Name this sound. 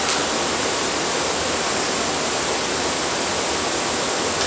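room tone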